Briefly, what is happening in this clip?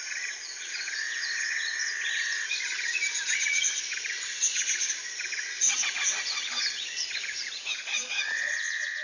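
Forest ambience: many birds chirping and whistling over a steady high insect drone.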